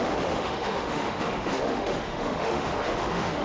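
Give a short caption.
R160 subway train running through a station without stopping.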